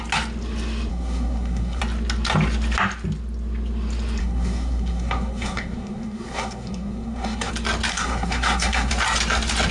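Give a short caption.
A knife and a serving spoon scraping and clinking against a glass baking dish as a tender slow-cooked whole chicken is pulled apart, in irregular scrapes and taps. A steady low hum runs underneath.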